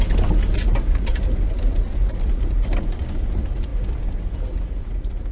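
Vehicle driving slowly over a bumpy dirt road, heard from inside the cab: a steady low engine and road rumble with rattles and clicks from loose items. It grows quieter toward the end.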